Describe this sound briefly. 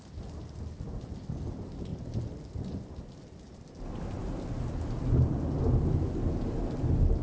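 Thunderstorm: steady rain.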